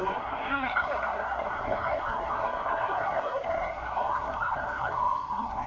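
An emergency siren in fast yelp mode, its pitch sweeping up and down several times a second. About three seconds in it slows into long rising and falling wails, and it settles on a held tone near the end.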